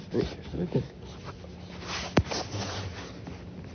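Footsteps and phone-handling noise indoors over a steady low hum, with one sharp click about two and a half seconds in.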